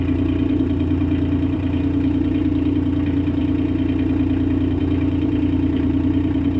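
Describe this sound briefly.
Portable sawmill's small gasoline engine idling steadily at an even pitch.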